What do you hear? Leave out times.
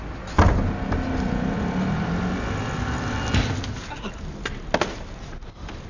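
Sport motorcycle engine running as the bike rides up.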